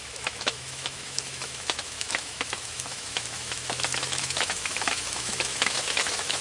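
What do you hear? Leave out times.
Rain falling.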